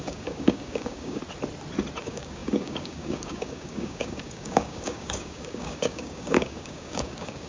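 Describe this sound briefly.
Close-miked wet mouth sounds.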